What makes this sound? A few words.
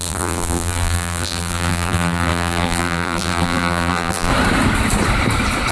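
rain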